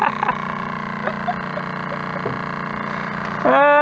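A few short bursts of voice at the start, then a steady low hum, then a man laughing loudly near the end.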